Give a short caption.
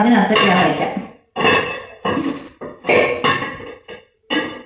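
Glass tumblers and glass bowls clinking and knocking as they are handled and set down on a table: a string of sharp, irregular clinks, each ringing briefly.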